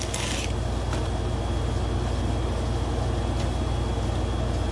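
Steady low mechanical hum with a faint high-pitched whine above it, from machinery running in the room. There is a brief rustle at the very start.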